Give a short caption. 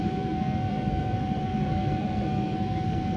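General Electric GE90-115B turbofan of a Boeing 777-300ER running at climb power, heard inside the cabin beside the engine. It makes a steady, loud rush of air and engine noise with one constant fan tone and a fainter tone an octave above it.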